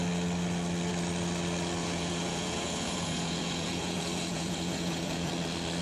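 Pulling tractor's engine running at a steady idle, hitched and waiting at the start line, with a faint high whine rising slowly in pitch.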